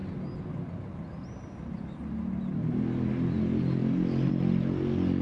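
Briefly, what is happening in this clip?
Street ambience: birds chirping in quick high calls.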